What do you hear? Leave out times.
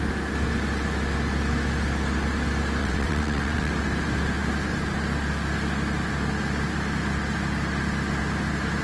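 Allis-Chalmers D19 tractor's six-cylinder engine running steadily at low speed while the front loader is worked.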